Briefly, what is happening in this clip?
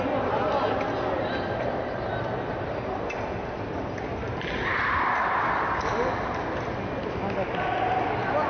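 Foil fencing action.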